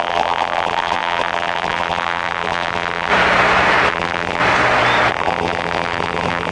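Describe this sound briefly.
A large crowd applauding.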